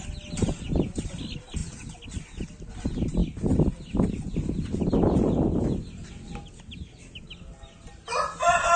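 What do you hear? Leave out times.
Month-old Pama chicks peeping densely in their cage, with rumbling handling knocks while one is caught.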